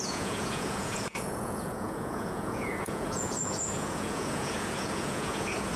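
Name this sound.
bird calls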